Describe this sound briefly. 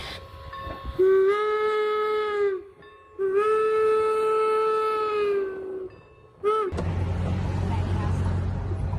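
Steam locomotive hauling a passenger train: a steady low rumble of the running train.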